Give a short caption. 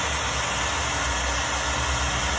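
Handheld blow dryer running steadily: a constant rush of air with a low hum under it.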